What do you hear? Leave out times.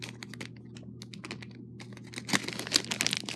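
A plastic Lego minifigure blind bag being handled and torn open.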